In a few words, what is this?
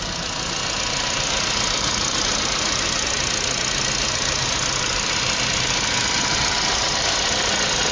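car engine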